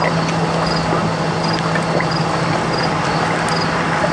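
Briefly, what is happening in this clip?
Small waves lapping and plopping at the lake edge, with a faint steady low hum underneath.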